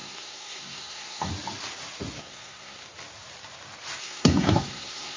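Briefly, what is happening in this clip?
Strips of marinated liver sizzling in hot oil in a frying pan as they are seared, with a steady hiss.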